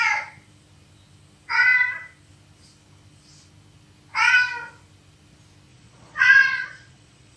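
Four short cat meows from a recording of cat calls being played, each about half a second long and evenly spaced about two seconds apart.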